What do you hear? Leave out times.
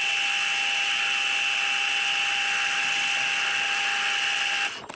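Metal lathe running with its chuck spinning while a cutting tool turns an aluminium blank. The tone changes abruptly several times.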